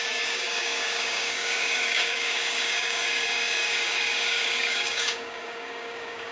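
Power drill with a long 1/4-inch bit drilling holes through a sheet-metal fender. The motor runs steadily, with a high squeal from the bit cutting for about two seconds partway through. It stops about five seconds in, then after a short blip runs again briefly near the end.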